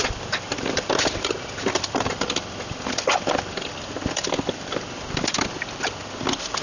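Scattered light clicks and taps, about one small cluster a second, from a hand tool and screws working on the sheet-metal rear panel of a washing machine as the panel screws are undone.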